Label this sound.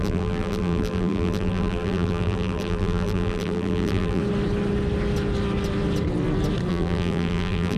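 UTV engine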